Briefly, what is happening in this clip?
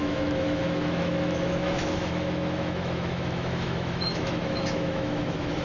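City bus running on the road, heard from inside the cabin near the front.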